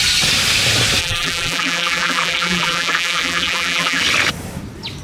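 Whole marinated chicken sizzling in hot oil in a karahi, a loud steady hiss of frying that cuts off suddenly about four seconds in. A bird chirps a few times near the end.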